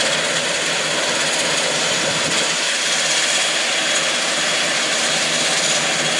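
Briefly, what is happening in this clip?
Embraer 120 Brasilia's twin Pratt & Whitney PW118 turboprops running at taxi power: a loud, steady turbine whine over the drone of the spinning propellers.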